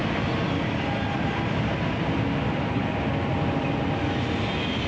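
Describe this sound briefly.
Steady outdoor background noise with a low rumble and no distinct events, the kind of ambient din heard around an industrial construction site.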